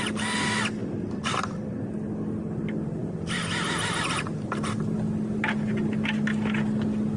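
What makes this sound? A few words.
drill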